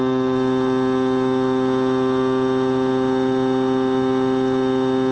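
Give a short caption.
X-8 FPV flying wing's motor and propeller running at steady cruise throttle, heard from the onboard camera: a constant, even-pitched drone with a light hiss of rushing air.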